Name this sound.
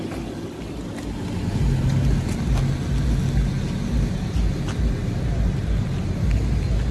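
car engine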